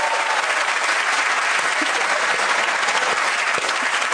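Studio audience applauding steadily, a dense even clapping that begins to thin out near the end.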